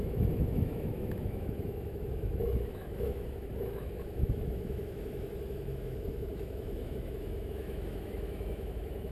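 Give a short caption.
BMW F800GS motorcycle's parallel-twin engine running under way, heard from the rider's helmet.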